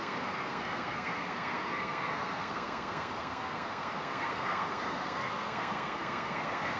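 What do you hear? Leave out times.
A common guillemot colony calling, a dense and steady chorus from the birds crowded on the cliff ledge.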